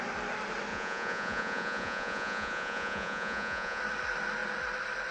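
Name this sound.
food processor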